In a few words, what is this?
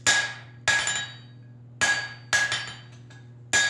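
hammer on anvil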